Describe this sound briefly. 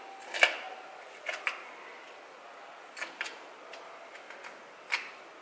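Irregular light clicks and taps, about eight of them.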